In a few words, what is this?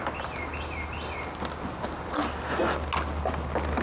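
mower controls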